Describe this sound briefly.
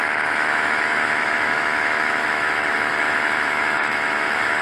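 Paramotor engine and propeller running steadily in flight, heard from on board with a constant airflow hiss.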